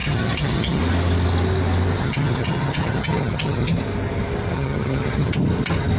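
Sharp knocks of a mallet striking the back of a cleaver-style knife as it is driven through a seer fish onto the chopping block to cut steaks. The knocks come about three half a second in three short runs with pauses between, over a steady low hum.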